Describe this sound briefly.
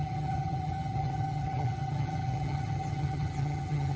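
GE CC206 diesel-electric locomotive hauling a passenger train toward and past the listener.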